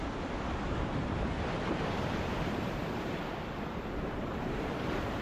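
Ocean surf washing and breaking in a steady, loud wash, with wind noise on the microphone.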